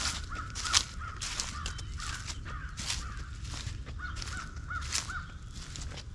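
Footsteps crunching through dry fallen leaves, while a bird calls in short runs of three or four quick notes, three times over.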